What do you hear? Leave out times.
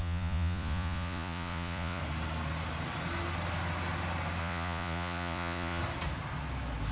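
Pickup truck engine running steadily.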